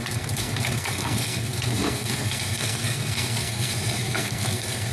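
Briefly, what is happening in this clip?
Rice and egg frying in a nonstick pan, sizzling while a wooden spatula stirs and scrapes it, with a few sharp knocks of the spatula on the pan.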